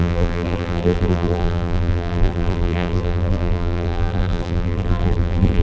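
Street ambience of passersby talking indistinctly, over a constant low wind rumble on the microphone.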